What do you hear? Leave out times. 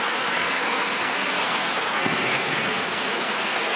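Waterfall rushing over rock ledges.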